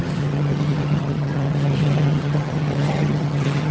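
A steady low mechanical hum, holding two even tones, over a faint rushing background.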